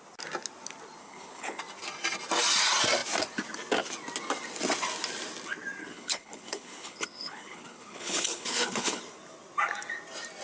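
Handling noises: a scatter of clicks, knocks and rustling, with a longer rustle about two and a half seconds in and one sharp click a little past the middle.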